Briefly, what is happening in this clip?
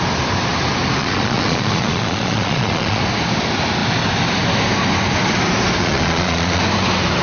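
Road traffic on a wet road.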